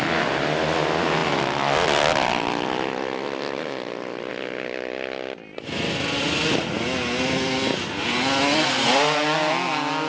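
Sport quad engines revving hard as two ATVs launch down a dirt drag strip, their pitch climbing and dropping in steps with the gear changes. After a brief break about five and a half seconds in, more engines revving as quads and dirt bikes race away.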